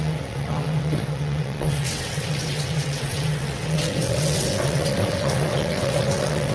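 Kitchen tap running into a sink while a fish is handled and rinsed under it, starting about one and a half seconds in, over a steady low hum.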